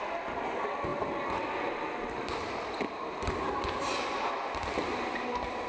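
Soft balls being volleyed and caught by several pairs practising volleyball sets, heard as scattered light thuds and slaps. They echo in a large sports hall over faint, distant voices.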